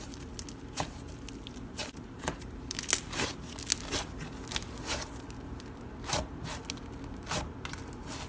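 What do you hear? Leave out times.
Thick slime being squeezed, poked and stretched by hand, giving an irregular run of small crackles and pops as trapped air bursts, over a faint steady low hum.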